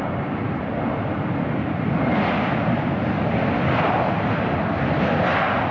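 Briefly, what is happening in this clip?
Boeing 737 twin-jet airliner on its takeoff roll.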